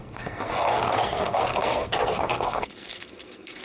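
Scissors cutting through a sheet of paper, with the paper rustling as it is handled; the sound stops abruptly about two and a half seconds in.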